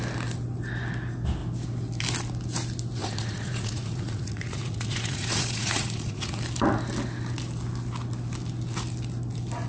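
Cellophane shrink-wrap being torn and crinkled off a tarot card deck, in irregular crackles with one sharp snap about six and a half seconds in.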